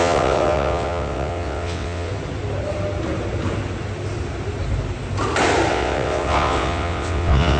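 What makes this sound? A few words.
squash ball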